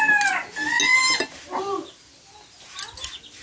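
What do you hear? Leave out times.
A rooster crowing.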